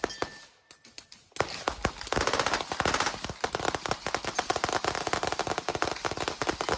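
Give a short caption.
Massed gunfire from many guns shooting at once along a firing line: a dense, continuous crackle of overlapping rapid shots.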